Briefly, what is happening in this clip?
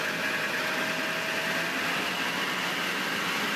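Steady road, engine and drivetrain noise heard from under a 2004 Chevrolet Silverado 2500HD on the move, beside its spinning driveshaft at the transfer case. A faint whine dips and rises in pitch several times as the speed changes.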